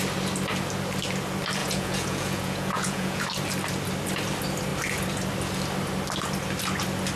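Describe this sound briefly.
Chopsticks stirring rice and chicken in broth in a stainless steel pan: small wet splashes and light taps against the pan, scattered unevenly.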